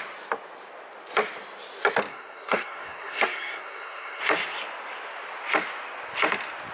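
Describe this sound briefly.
Knife chopping a peeled potato into cubes on a wooden cutting board.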